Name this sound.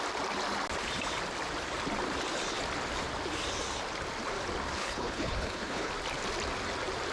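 river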